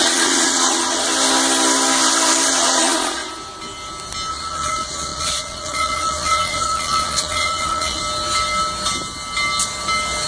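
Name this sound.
steam locomotive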